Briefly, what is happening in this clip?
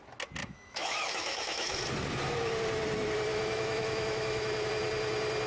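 V6 engine idling with one ignition coil unplugged, running rough on a dead cylinder.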